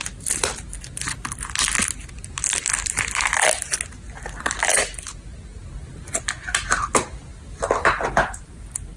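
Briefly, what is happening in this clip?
Hands squeezing and kneading a slime packed with small plastic beads, giving a sticky crackling and crunching.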